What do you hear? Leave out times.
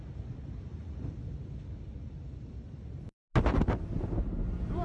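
Blast of the Beirut port explosion reaching a phone microphone.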